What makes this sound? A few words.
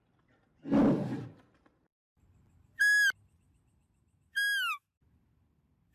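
deer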